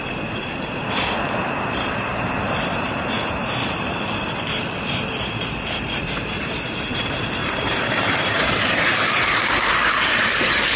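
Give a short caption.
Live-steam Forney model locomotive running on its track.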